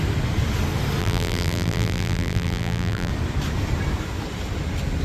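Steady street traffic noise, a low rumble of passing cars and motorbikes.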